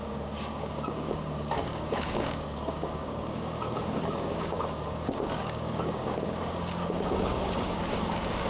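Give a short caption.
Four-wheel drive's engine running steadily at low revs, pitch shifting a little, as the vehicle crawls up a rocky track, heard from inside the cab. Tyres crunch over rocks, with scattered knocks and rattles.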